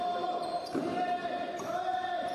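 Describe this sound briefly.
A badminton rally in a large hall.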